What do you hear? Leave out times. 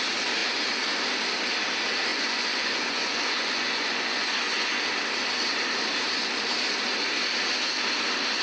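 Sikorsky S-70 Firehawk helicopter running on a rooftop helipad: steady rushing rotor and engine noise with a high turbine whine.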